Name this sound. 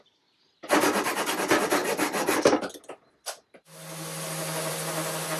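orbital sander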